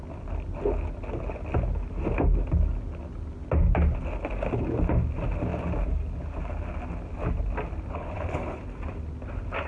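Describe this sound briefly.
Plastic packaging rustling and crinkling, broken by scattered knocks and clatters of hard plastic toy-arena parts being unpacked and handled.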